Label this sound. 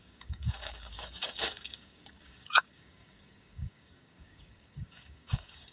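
insect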